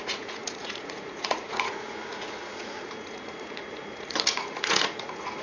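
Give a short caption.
Rummaging through tools and small parts on a workbench: irregular clicks, knocks and clatter of hard objects being moved.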